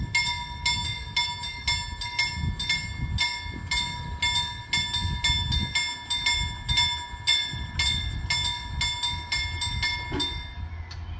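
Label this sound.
crossing bell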